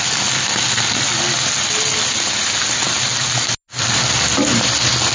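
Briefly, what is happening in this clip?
Zucchini slices and mushrooms sautéing in butter in a nonstick frying pan over medium heat: a steady sizzle with scattered crackles, with a wooden spatula knocking and scraping against the pan as it stirs.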